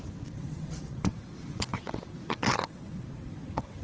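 Short sharp clicks and scrapes of a plastic coolant cap and fittings being handled while draining a Peugeot 406's cooling system: one loud click about a second in, a quick run of clicks and a scrape soon after, and one more near the end.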